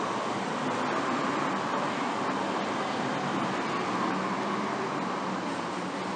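Steady city street traffic noise: the even hum of cars on the road.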